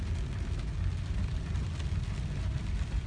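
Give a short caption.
Steady low rumble of a car driving on wet roads, heard from inside the cabin, with tyres on wet tarmac and rain on the windscreen.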